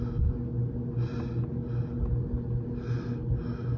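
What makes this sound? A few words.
breathing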